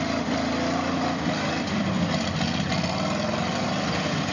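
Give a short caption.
Several demolition derby car engines running and revving together, their pitch wavering as the jammed cars push against one another in the mud.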